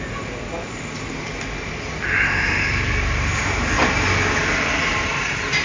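A motor running nearby, a rumble with a hissing upper band that swells about one and a half seconds in, holds for about three seconds and then eases off. A single sharp click comes about three and a half seconds in.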